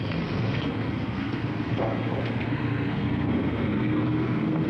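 An engine running steadily at a low, even pitch, with a few faint taps over it.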